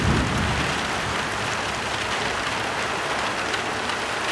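Steady rain falling, an even hiss throughout, with a brief low rumble in the first second.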